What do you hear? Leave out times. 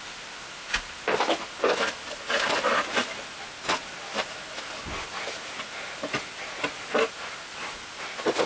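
Scattered light knocks and clacks of old wooden table parts being handled and taken apart by hand, some coming in quick clusters.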